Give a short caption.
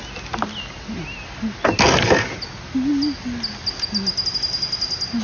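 Hands planting a seedling in loose garden soil.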